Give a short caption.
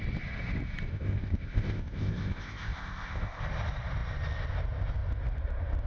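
Airbus A300 freighter's jet engines at takeoff power: a loud, continuous rumble with a high whine that dips slightly in pitch as the aircraft rolls past and lifts off.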